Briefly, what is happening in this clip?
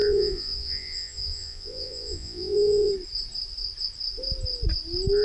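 Black-naped fruit dove (Ptilinopus melanospilus) cooing.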